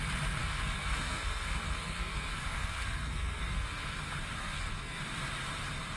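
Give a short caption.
Big adventure motorcycle's engine running as it rides a rough dirt trail, mixed with wind and road rumble on the on-board microphone.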